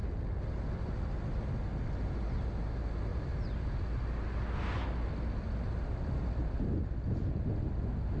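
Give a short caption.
A car driving on the road.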